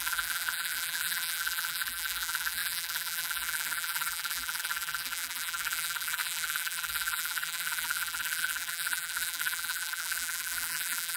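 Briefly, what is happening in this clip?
Homemade copper-pipe model steam engine with a Mamod engine running steadily on a gas burner: a continuous hiss and a fast, even beat, with a steady high tone throughout.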